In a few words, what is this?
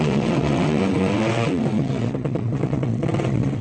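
motorcycle engine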